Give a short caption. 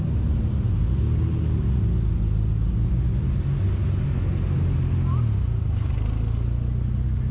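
Engines of modified cars rolling past in a slow queue: a Ford Sierra, a Ford Escort RS Cosworth and a Mk2 VW Golf. They give a deep steady rumble, with the engine note rising and falling as the drivers blip the throttle and pull away.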